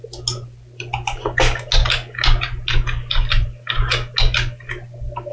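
Computer keyboard keys clacking in a quick, irregular run of presses, about four a second, as Ctrl+Z is pressed over and over to undo, over a faint steady low hum.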